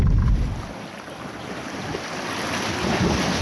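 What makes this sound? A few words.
ocean waves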